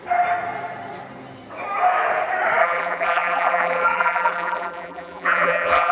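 A dog barking and yipping in long, high-pitched, excited runs, with short breaks between them.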